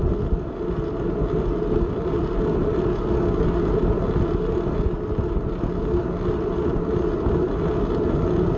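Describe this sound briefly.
Steady rush of wind on a bike-mounted camera's microphone, mixed with the rumble of bicycle tyres rolling on the track surface, as a track bike rides at racing speed.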